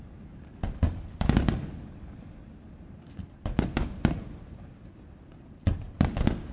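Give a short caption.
Aerial firework shells bursting.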